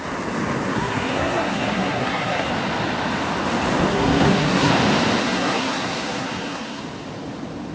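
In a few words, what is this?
ocean surf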